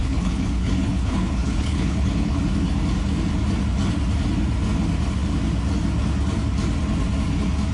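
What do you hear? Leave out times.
Freshly built V8 engine of a dirt late model race car idling steadily, left running so it can be checked for leaks.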